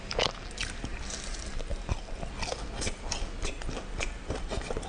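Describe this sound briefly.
Close-miked biting and chewing of sesame-coated brown snack sticks: a steady run of small crunchy clicks and mouth sounds.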